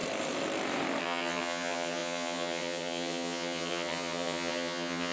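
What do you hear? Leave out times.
A pack of racing karts with Briggs & Stratton Animal single-cylinder four-stroke engines running at speed around the track, a steady engine noise.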